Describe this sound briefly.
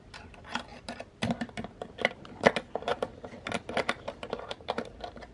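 Small metal hasp and padlock on a wooden lockbox being handled and fastened.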